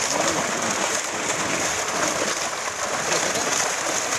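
Large rohu thrashing in a drawn-up fishing net, a steady, dense splashing and spraying of water.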